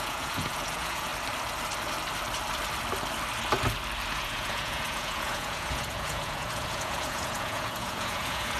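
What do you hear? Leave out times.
Chicken pieces cooking in a pan of sauce with a little added water: a steady sizzling and bubbling hiss, with a few small sharp pops.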